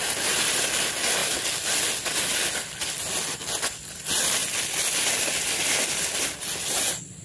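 Thin black plastic bag crinkling and rustling as it is handled, stopping abruptly about six and a half seconds in.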